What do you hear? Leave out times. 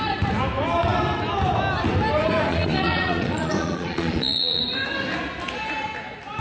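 Basketball dribbling on a hardwood gym floor, with players and spectators calling out in a large, echoing gym.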